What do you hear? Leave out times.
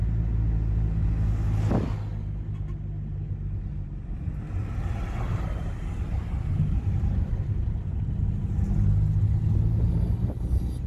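Car engine and road noise while driving, the engine note shifting up and down in pitch several times, with wind on the microphone.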